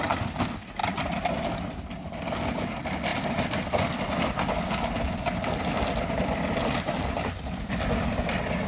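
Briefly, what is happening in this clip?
Ground-penetrating radar cart with seven antenna bays on skid plates and a wheel at each end, pulled by hand over a concrete driveway.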